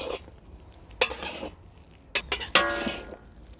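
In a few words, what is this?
spatula stirring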